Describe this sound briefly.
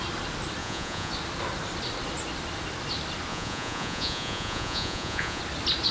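Steady rushing of a forest stream with songbirds calling over it.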